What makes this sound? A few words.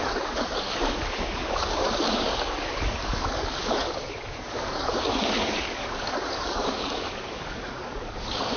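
waves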